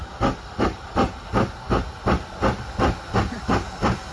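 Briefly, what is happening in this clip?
GWR Large Prairie 2-6-2T steam locomotive 4144 working towards the listener.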